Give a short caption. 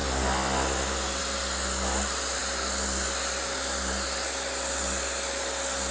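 A 3×4-inch rectangular random orbit sander and its tool-actuated dust-extraction vacuum starting up together, with a few clicks.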